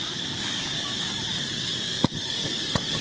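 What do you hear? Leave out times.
Steady high-pitched drone of insects.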